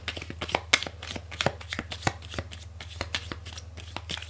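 A deck of tarot cards shuffled by hand: a run of irregular, quick card snaps and slides.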